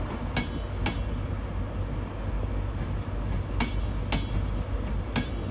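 Passenger train coaches rolling past close by, their wheels clacking sharply over rail joints, often in pairs, above a steady low rumble.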